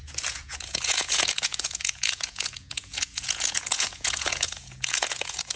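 A plastic candy-bar wrapper crinkling as it is picked up and handled, a continuous run of irregular sharp crackles.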